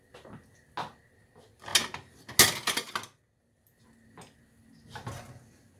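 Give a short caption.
Kitchen utensils and dishes clattering on a counter: a string of light clicks and knocks.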